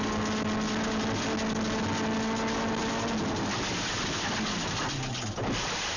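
Honda Civic Type R rally car heard from inside the cabin on gravel: the four-cylinder engine holds steady revs, then the revs drop a little past halfway and fall further. Gravel and stones spray and rattle against the underbody throughout.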